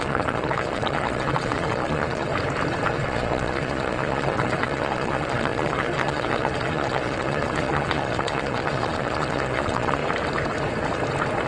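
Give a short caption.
Pot of champorado (chocolate rice porridge) boiling: a steady bubbling with many small pops.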